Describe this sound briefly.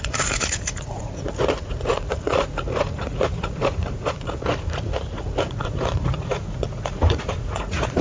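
Close-miked eating by hand: wet chewing, lip smacks and crunching of rice in coconut-milk sauce and fried fish, with many sharp clicks throughout.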